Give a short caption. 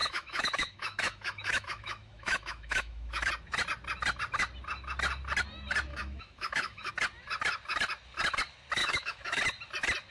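Green junglefowl calls used as a hunting lure: a fast, unbroken run of clucking calls.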